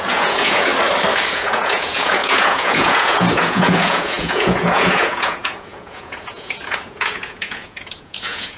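A large sheet of mulberry printmaking paper rustling as it is lifted and laid down over an inked woodblock, with a few light knocks. The rustle stops about five and a half seconds in, leaving only a few faint ticks as the sheet is smoothed by hand.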